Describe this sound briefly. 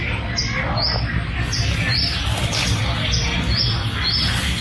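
Outdoor ambience.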